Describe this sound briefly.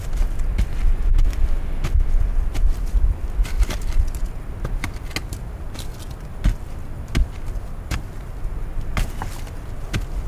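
A sharpened wooden digging stick jabbed repeatedly into the ground of a fire pit.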